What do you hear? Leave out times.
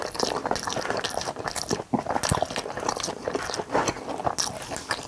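Close-miked eating sounds: a person biting and chewing crispy battered fried pork (tangsuyuk) topped with melted cheese, with a continuous run of crunches.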